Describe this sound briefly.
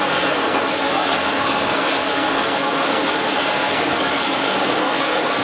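Wire coiling machine running steadily, laying wire into a caged coil: a loud, even mechanical noise with a few faint steady tones running through it.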